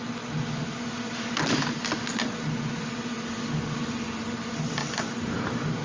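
Small parts clicking and clacking as they are handled and set down on a workbench: a sharp cluster about one and a half seconds in, a few lighter clicks after it, and two more about four and a half seconds in. Under them runs a steady low hum.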